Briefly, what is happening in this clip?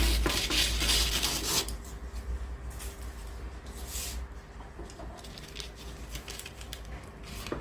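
Scissors cutting through baking parchment, trimming off the excess paper.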